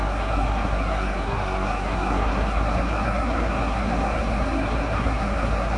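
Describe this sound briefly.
Heavy earthmoving machine's diesel engine running steadily with a deep hum.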